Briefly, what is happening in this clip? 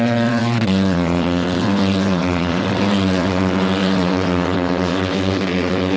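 MotoGP racing motorcycle engines at high revs during free practice.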